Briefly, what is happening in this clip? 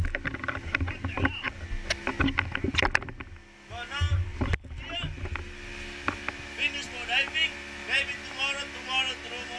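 Outboard motor on a small boat running steadily at speed, with a constant engine drone.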